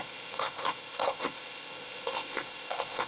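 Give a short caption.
A push pin poking through a paper pattern into stretched canvas.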